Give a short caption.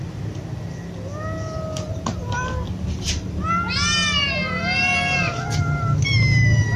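A group of cats, kittens and adults, meowing over and over out of hunger, many calls overlapping, each rising and falling in pitch.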